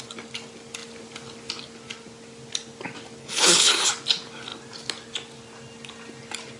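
Close-up eating sounds of braised duck wings being gnawed and chewed: many small wet clicks and smacks from the skin and bones, with a louder sucking slurp about three and a half seconds in.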